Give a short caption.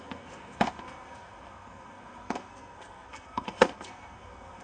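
Tennis balls being struck by rackets and bouncing on the court during a practice rally.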